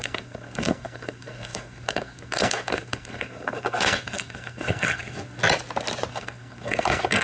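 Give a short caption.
Cardboard box and clear plastic packaging being handled as a plastic tray is slid out of the box: a string of sharp clicks, crinkles and scrapes.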